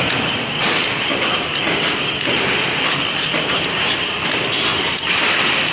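JAC CBD20-SM electric pallet truck driving slowly with a loaded steel crate on its forks: a steady running and rolling noise with scattered clicks and knocks.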